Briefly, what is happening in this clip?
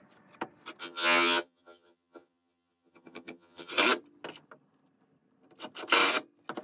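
Power drill driving screws into a plywood frame in many short bursts, a few rising in pitch as the motor speeds up, with knocks of wood being handled between them.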